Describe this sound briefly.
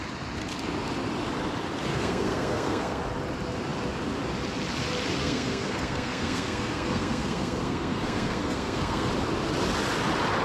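Sea surf breaking and washing up a pebble beach.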